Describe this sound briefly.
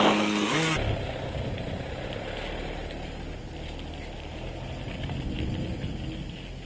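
A vehicle moving slowly along a campsite track.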